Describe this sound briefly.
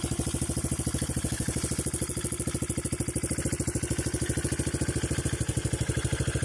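The SSSR Core Auto pit bike's 125 cc air-cooled single-cylinder four-stroke engine idling steadily.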